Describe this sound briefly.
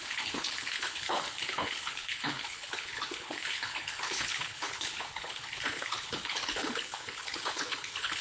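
Heavy hailstorm with rain: a steady rush of falling water, thick with the quick ticks and knocks of hailstones hitting tarp-covered vehicles and the ground.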